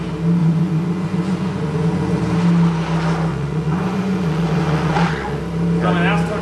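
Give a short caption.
Lamborghini Huracán Evo's V10 engine running at low speed and idling, a steady low hum.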